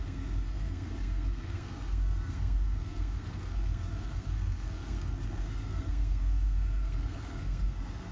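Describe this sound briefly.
Fuel-oil burner on a boiler running: a steady rumble of fan and flame with a constant hum.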